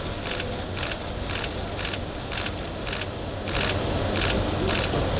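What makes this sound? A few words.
camera shutter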